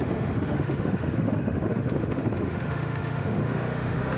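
Vehicle engine running steadily on the move, with road and wind noise on the microphone.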